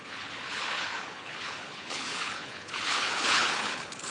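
Ski edges carving and scraping on hard snow in a giant slalom run, a hissing scrape that swells with each turn and grows loudest near the end as the skier passes close.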